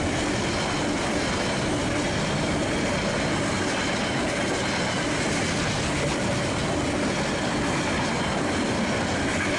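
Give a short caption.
Container freight train hauled by New Zealand EF class 30 electric locomotives rolling past close by: a dense, steady noise of wagon wheels running on the rails, with faint thin high tones from the wheels.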